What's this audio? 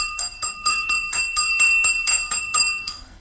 Sound effects > Other
Glass applause 12 (microtake)
applause, NT5, single, glass, clinging, stemware, cling, FR-AV2, individual, wine-glass, Tascam, solo-crowd, XY, person, indoor, Rode